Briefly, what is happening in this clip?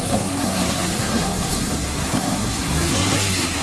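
Car engine running, heard from inside the cabin as the car is manoeuvred and turned around.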